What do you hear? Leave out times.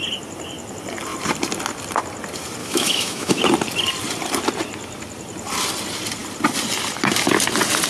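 Footsteps and rustling through weeds and leafy undergrowth.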